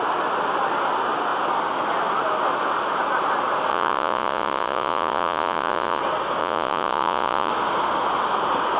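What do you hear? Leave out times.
Niagara's American Falls pouring onto the boulders at its foot: a steady, unbroken rush of falling water.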